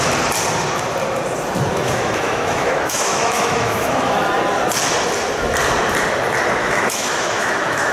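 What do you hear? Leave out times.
Badminton play in a large, echoing sports hall: sharp racket strikes on the shuttlecock and thuds of footfalls on the court floor come again and again, over a steady murmur of voices.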